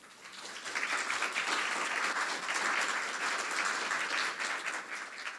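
Audience applauding, swelling over the first second and fading out near the end.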